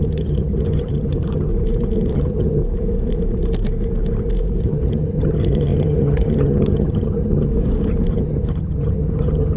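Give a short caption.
Steady, loud wind rush on the microphone together with the rumble of bicycle tyres rolling on asphalt at about 36 km/h.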